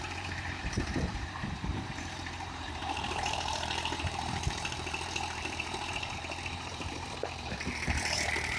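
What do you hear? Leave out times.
Indo Farm 2035 DI 35 HP tractor's diesel engine running steadily under load, pulling a rotavator through wet paddy mud.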